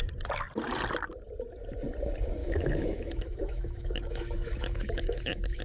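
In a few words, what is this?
pool water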